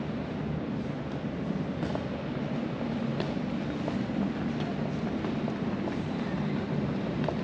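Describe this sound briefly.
Footsteps on a concrete floor, heard as scattered faint clicks over a steady hum of room air handling.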